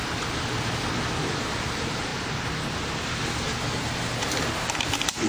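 Heavy thunderstorm rain pouring down in a steady, loud hiss. Near the end it briefly drops and a few clicks are heard.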